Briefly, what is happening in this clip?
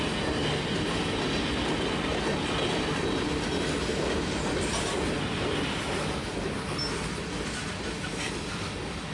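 Freight train's lashup of GE and EMD diesel-electric locomotives running past with a steady engine drone, mixed with wheels clattering and grinding on the rails.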